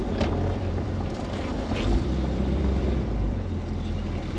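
Old truck's engine running at low speed, heard from inside the cab as a steady low rumble that swells briefly about two seconds in.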